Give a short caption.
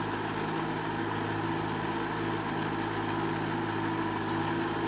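Small tractor engine running steadily at constant speed while the tractor drags a leveling board through a flooded rice paddy on steel cage wheels.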